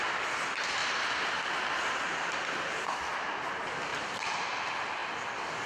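Ice hockey play: a steady scrape of skates on the ice, broken by a few sharp clacks of sticks and puck, the loudest about halfway through and another shortly after.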